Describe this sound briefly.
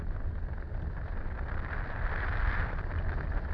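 Wind rushing over the microphone of a camera mounted on a NorthWing Freedom hang glider in flight.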